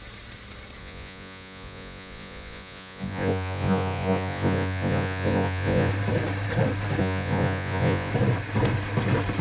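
Miele W453 front-loading washing machine: after a low steady hum, the drum motor starts up about three seconds in with a louder low hum, and the drum turns with the wet wash load tumbling and sloshing in irregular thuds, two to three a second, during the wash cycle.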